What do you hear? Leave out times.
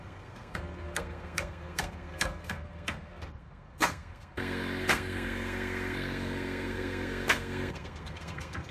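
Wood-frame construction work: a quick run of sharp strikes.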